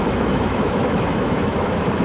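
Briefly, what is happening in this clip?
Truckee River flowing shallow over rocks.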